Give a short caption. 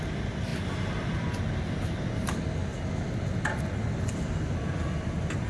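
Steady low rumble of workshop background noise, with a few light clicks and knocks scattered through it.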